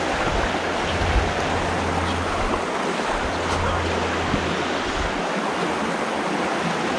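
Shallow creek rushing steadily over a rocky riffle. A low rumble on the microphone stops about five and a half seconds in.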